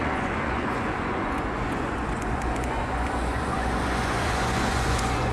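Steady outdoor background rumble and hiss with no distinct events, like open-air ambience with distant traffic.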